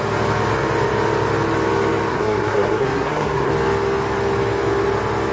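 Speedboat engine running steadily at speed, with a constant pitched drone over the rush of water from the wake.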